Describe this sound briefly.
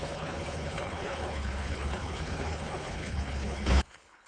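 Steady low rumble of a four-wheel-drive vehicle driving along a dirt track, heard through an open side window, with engine and tyre noise.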